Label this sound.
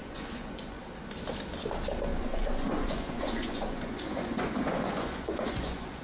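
kitten paws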